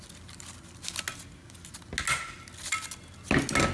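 A desktop stapler is pressed through layered scrapbook-paper strips, with light paper rustles and a sharp metallic clack about halfway through as the staple goes in. Near the end come two louder, heavier knocks as the stapler is set down on the table.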